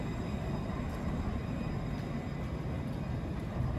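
Alstom Citadis 403 tram pulling out of the stop and rolling past: a steady rumble of wheels on rail with a faint electric whine from the traction motors.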